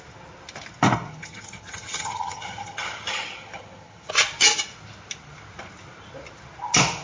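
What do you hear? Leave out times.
A ladle knocking and clinking against the pot and a glass serving bowl while cassava-leaf curry (gulai daun singkong) is stirred and served, with faint liquid sloshing.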